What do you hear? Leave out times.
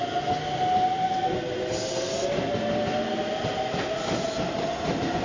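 A Keisei electric commuter train pulling out and accelerating.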